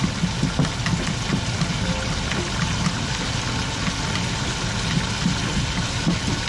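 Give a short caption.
A frying pan of sliced onions and canned mackerel in its liquid cooking with a steady sizzling hiss, with irregular clicks of wooden chopsticks stirring and tapping against the pan.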